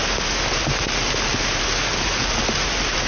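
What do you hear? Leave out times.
Light rain pattering on forest leaves: a soft steady hiss with scattered separate drops ticking at irregular moments.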